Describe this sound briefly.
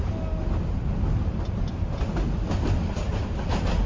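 Moving train: a heavy, steady low rumble with scattered clicks of wheels over the rails.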